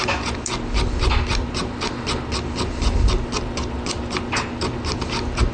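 Knife blade scraping and scoring diagonally across the paper edges of a clamped book block's spine, in quick repeated strokes about five a second, roughing the spine so the binding glue will key in.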